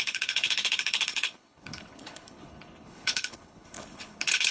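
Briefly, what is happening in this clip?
Quick metal-on-metal tapping in about ten short bursts with pauses between: a screwdriver and a 17 mm wrench are tapping on the cast aluminium motor cover of a Bosch Brute jackhammer to loosen it.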